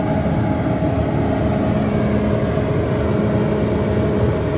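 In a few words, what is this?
grape harvester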